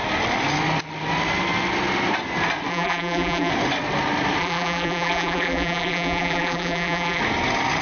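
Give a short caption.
Heil Formula 7000 automated side-loader garbage truck running, its grabber arm's hydraulics whining as the arm lowers and sets the emptied cart back down.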